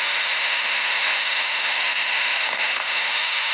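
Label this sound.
gas torch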